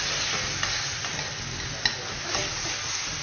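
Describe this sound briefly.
Onions frying in a pan, sizzling steadily as they are stirred, with a few light knocks of the utensil or a knife.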